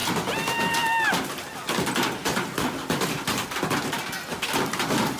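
Large hailstones pelting a patio: a dense, continuous clatter of hard hits. About half a second in, a person cries out on one held, high note for under a second.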